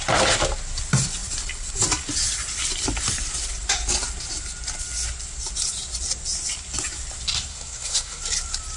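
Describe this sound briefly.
Kitchen handling sounds: irregular knocks, taps and paper rustling as a rolled sheet of pastry dough on baking paper is lifted and pressed into a stainless steel ring on a wooden board.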